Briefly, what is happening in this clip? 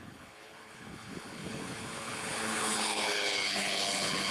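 An engine passing by.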